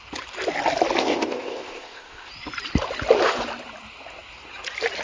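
Paddle strokes dipping and pulling through calm river water: three splashy swishes about two seconds apart, the first about half a second in.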